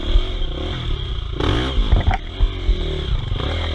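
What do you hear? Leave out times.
Enduro dirt bike engine, heard close from the rider's own bike, revving up and down over and over as the throttle is worked on a rough climb, with rattling and scraping from the bike over rocks.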